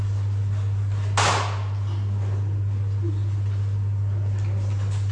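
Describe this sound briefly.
A steady low hum throughout.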